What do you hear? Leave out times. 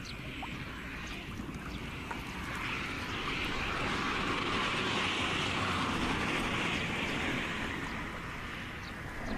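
Muddy water splashing and sloshing as a crowd of catfish thrash in a shallow puddle, with small drips and plops.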